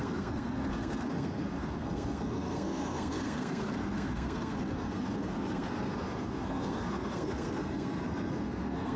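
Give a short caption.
Freight train of ethanol tank cars rolling past at speed, a steady, loud rumble of steel wheels on the rails with no letup.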